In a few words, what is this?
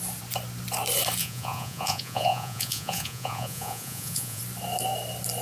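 toy sound box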